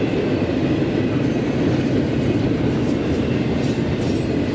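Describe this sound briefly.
Railroad cars rolling past steadily, a continuous rumble with scattered clicks from the wheels on the rails.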